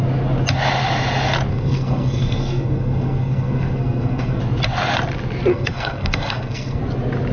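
Self-serve soda fountain dispensing into a plastic sippy cup in a pour of about a second, then scattered clinks and clicks as the cup is handled, over a steady low hum.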